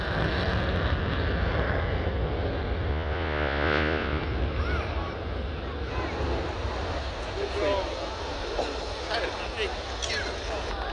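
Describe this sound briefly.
Saab JAS 39 Gripen fighter's single jet engine at full power with afterburner for takeoff.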